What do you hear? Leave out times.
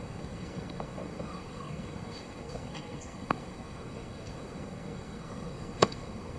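A tennis serve.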